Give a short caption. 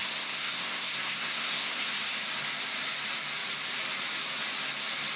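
CNC lathe running with a loud, steady hiss while drilling and turning a part.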